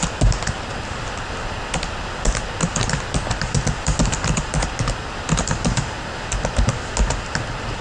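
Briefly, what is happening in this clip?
Computer keyboard typing in bursts of quick keystrokes, with short pauses between runs.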